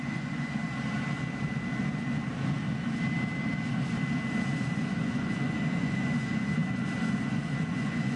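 Waste-oil burner firing into a bucket foundry: a steady low roar of flame and forced air, with a thin steady whine above it.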